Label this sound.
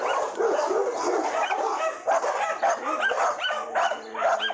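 dog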